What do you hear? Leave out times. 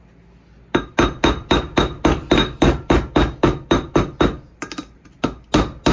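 Hammer striking a steel bearing-race driver, driving a wheel bearing race into a VW Beetle disc brake rotor hub.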